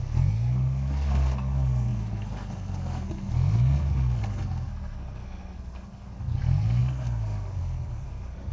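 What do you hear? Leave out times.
Lifted pickup truck's engine revving up and down again and again as the truck crawls over boulders.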